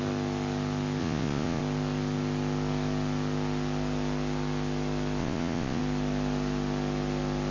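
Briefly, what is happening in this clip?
A steady electrical hum made of several even, unchanging tones over a faint hiss, with no other sound.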